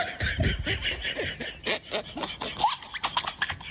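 Laughter, a run of short repeated bursts with a few brief rising squeals.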